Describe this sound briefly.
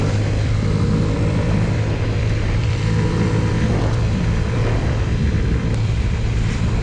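Honda Ruckus scooter's 49cc four-stroke single-cylinder engine running steadily at cruising speed, heard from the rider's seat while riding.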